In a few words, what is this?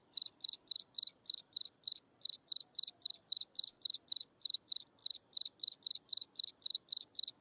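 insect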